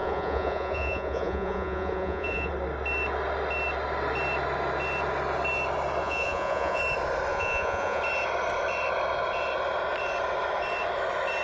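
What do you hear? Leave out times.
Radio-controlled dump truck's sound unit playing a running diesel engine with a reversing beeper.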